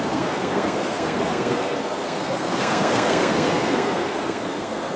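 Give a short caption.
Sea surf.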